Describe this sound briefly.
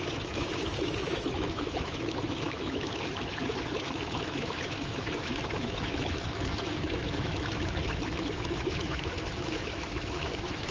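Steady water sounds from a kayak being paddled: trickling and splashing from the paddle and along the hull.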